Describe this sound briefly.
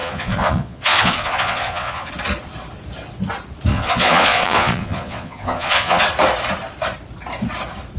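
Wire dog crate rattling and clinking as its metal door is swung and handled, with a large dog shifting about inside the crate.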